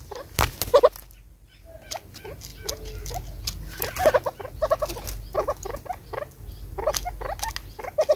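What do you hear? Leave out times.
Birds' bills pecking seed from a plastic tub on a wooden stump: irregular light tapping and clicking, with a few sharper knocks.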